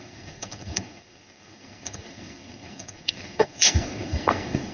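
A few faint, scattered computer mouse clicks over near silence, the loudest pair about three and a half seconds in.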